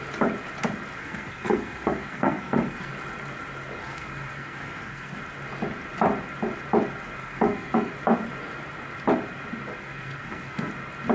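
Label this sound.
frying pan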